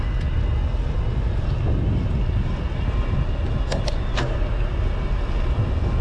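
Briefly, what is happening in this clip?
Steady road and wind rumble of a moving vehicle, heard from on board, with a few sharp clicks or rattles along the way.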